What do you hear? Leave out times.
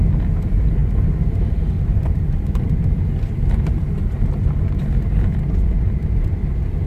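Car driving slowly on a rutted dirt track, heard from inside the cabin: a steady low engine and tyre rumble.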